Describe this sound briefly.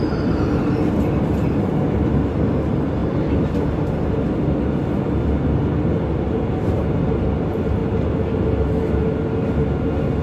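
Passenger train running, heard from inside the carriage: a steady rumble and hum.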